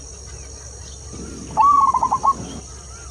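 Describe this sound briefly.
Zebra dove (perkutut) singing.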